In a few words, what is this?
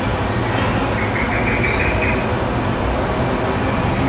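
outdoor ambience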